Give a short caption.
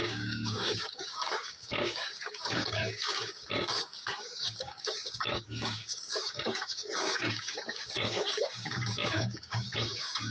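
A litter of 10-day-old piglets suckling at a sow's teats: a continuous run of quick wet smacking and sucking clicks.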